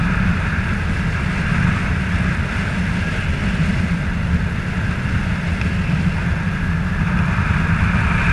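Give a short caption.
Wind rushing over the microphone in paraglider flight.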